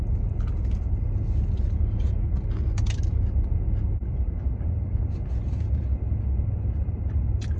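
Close-up chewing of crispy fried chicken, with scattered short crunches and mouth clicks over a steady low hum from the car's idling engine.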